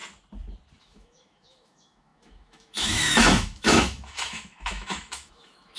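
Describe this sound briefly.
Cordless drill running in several short bursts.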